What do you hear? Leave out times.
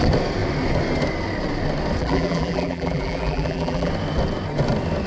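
Onboard sound of a Redcat Wendigo 1/10 RC truck driving: a thin drivetrain whine that rises and falls with speed over a steady rumble of tyres on the path.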